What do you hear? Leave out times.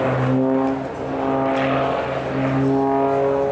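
Single-engine aerobatic propeller plane's piston engine and propeller droning overhead.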